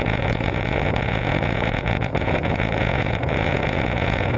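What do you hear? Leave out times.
Skateboard wheels rolling on asphalt, a steady loud rumble heard through a board-mounted action camera, with wind on the microphone and faint clicks over bumps in the road.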